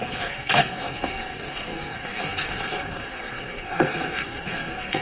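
A banana leaf being laid over idli batter and pressed down inside an aluminium steamer pot: one sharp click a little under half a second in, then a few fainter crinkles and taps. Under it all runs a steady high insect trill.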